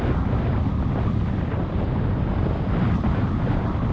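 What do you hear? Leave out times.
Steady wind buffeting the microphone over the rumble of a moving pickup truck, heard from its open rear bed.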